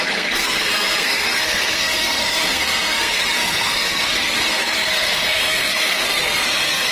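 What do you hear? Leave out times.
Band sawmill running steadily.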